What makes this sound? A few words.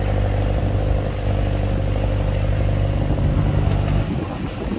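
vehicle engine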